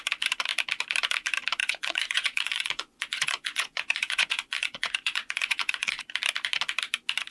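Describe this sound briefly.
Fast continuous typing on a mechanical keyboard with Kailh Super Speed Silver linear switches, ABS double-shot Cherry-profile keycaps, an FR4 plate and an aluminium case: dense keystroke clatter with brief pauses.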